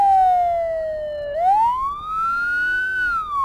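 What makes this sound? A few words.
siren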